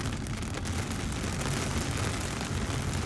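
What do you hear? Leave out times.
Heavy cloudburst rain drumming on a car's windshield and roof, heard from inside the cabin, at the peak of the downpour, over a low steady rumble of the car on the highway.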